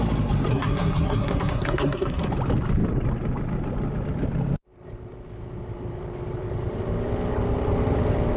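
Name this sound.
outboard motor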